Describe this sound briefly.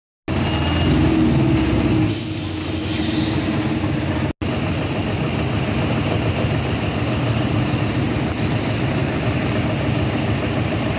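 Diesel engine of a heavy prime mover truck hauling a low-loader trailer, running loudly and steadily.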